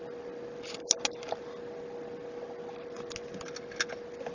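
Small sharp clicks and taps of marker pens and card being handled on a craft desk: a quick cluster about a second in and a few scattered ones near the end, over a faint steady hum that stops just before the end.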